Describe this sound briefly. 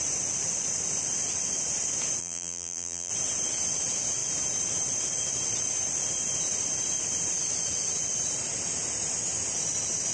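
Steady, high-pitched chorus of forest insects, several layers of shrill trilling that shift slightly in strength now and then.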